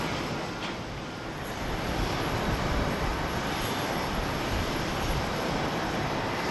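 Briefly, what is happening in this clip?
Boeing 737-800's CFM56-7B jet engines running at taxi power.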